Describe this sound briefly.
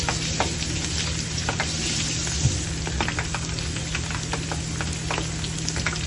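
Braided dough dumplings frying in shallow oil, sizzling with a steady patter of small crackles over a low steady hum.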